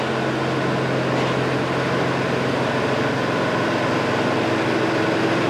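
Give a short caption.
Diesel shunting locomotive built by Đuro Đaković, its engine running steadily and growing louder as the locomotive approaches and draws up close.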